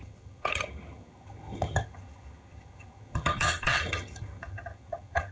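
Clear plastic display-stand parts clicking and tapping together as they are fitted by hand, with a cluster of sharper clicks about three and a half seconds in.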